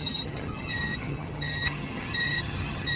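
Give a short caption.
Budget toy drone and remote beeping.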